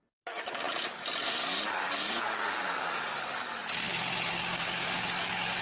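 Small motor running, with a brief drop-out just under half a second in. Its pitch slides up and down for a few seconds, then it settles into a steady hum.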